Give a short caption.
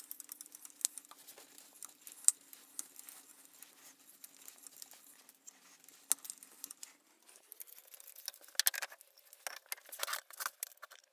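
Irregular clicks, scrapes and rattles from woodworking hand tools being handled and used on a wooden workbench, including a hand brace with an auger bit.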